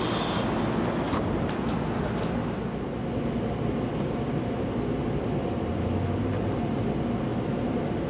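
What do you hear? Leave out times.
Electric train running on rails: a steady rumble of wheels on track.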